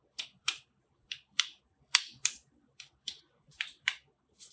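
Sharp, high clicks from the small plastic Sony ICD-UX560F voice recorder being handled and turned over in the fingers, coming in quick pairs, about six pairs in all.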